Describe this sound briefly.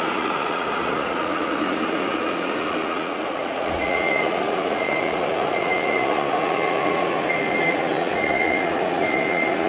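Scale RC model trucks running, with a steady engine-like drone from their sound modules.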